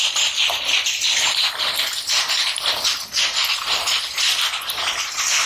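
Hands squelching and slapping through soft, watery mud while digging, a quick, irregular run of wet strokes, several a second.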